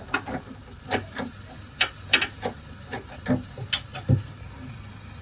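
Metal spanner clicking in quick, uneven strokes as it turns the nut on a Haval H6 front stabilizer end link, its ball stud held with an Allen key. The clicks stop about four seconds in.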